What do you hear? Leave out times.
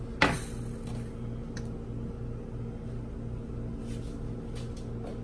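Sliced onions, bell peppers and tomatoes sizzling steadily in olive oil in a frying pan, with a wooden spoon knocking and scraping against the pan now and then as they are stirred.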